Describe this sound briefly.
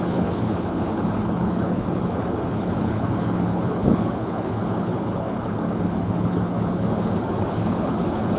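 Steady low machinery hum of a berthed car ferry's engines running, with wind on the microphone.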